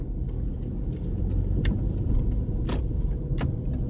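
Steady low rumble of a car heard from inside the cabin, with a few sharp clicks about two, three and three and a half seconds in.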